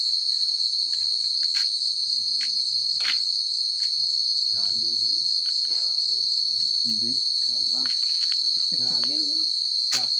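A steady, high-pitched chorus of night insects chirring without a break, with faint low voices of people talking under it and a few sharp clicks.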